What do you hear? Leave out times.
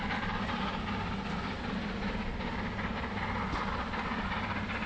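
Northern Pacer diesel railbus approaching and running past on the adjacent track.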